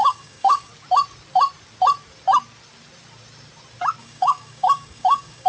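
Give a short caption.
White-breasted waterhen calling.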